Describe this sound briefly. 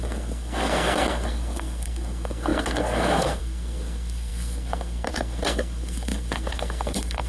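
Phillips screwdriver working the screws of a plastic VHS cassette shell.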